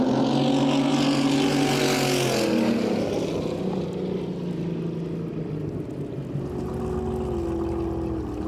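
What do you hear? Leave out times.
Turbocharged speedboat engines running hard as the boats pass at speed, their pitch rising and falling, with a hiss of spray.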